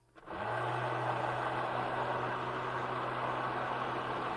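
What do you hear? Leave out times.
Blender running, puréeing thick cooked squash soup.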